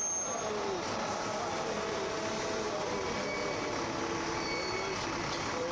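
Men chanting a Hebrew prayer, with drawn-out wavering held notes.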